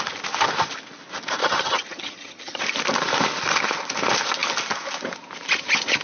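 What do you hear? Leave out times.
Irregular rustling, scraping and crinkling handling noise close to the microphone, as hands rub over a fabric kit bag and the camera is moved. Many small uneven clicks and rubs, no steady sound.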